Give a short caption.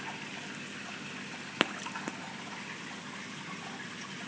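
Steady trickle of water running in a fish holding tank, with a few short sharp clicks.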